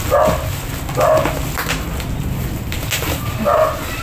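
A dog barking three short times, over the rustle and sharp crinkles of plastic bubble wrap being pulled off a parcel.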